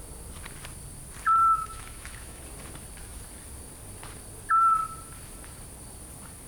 Soundscapes > Nature
20250608 23h Marata de nit
Recording of a night ambience in Marata, right where I used to live. In the first minutes of the recording this can be appreciated. Then the owl moves to different places, but her call can still be heard with different intensities and tones throughout the recording. If you listen very closely, you might be able to hear some almost inaudible human voices in the background at some points. These are the local theatre group, who were rehearsing that night. I remember hearing their voices while the recording was being made, but with a very low volume. In the actual recording, I can't really tell if it is my imagination or the voices are there. The recording was made on 8/6/2025, at around 23h, only some weeks before I moved into a new place.
spring, Marata, scops-owl, nature, field-recording, ambience, night